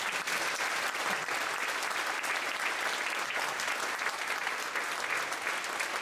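Audience applauding: dense clapping that breaks out suddenly and holds steady.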